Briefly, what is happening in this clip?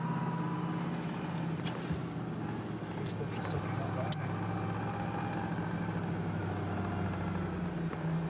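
Range Rover engine running steadily while driving through deep snow.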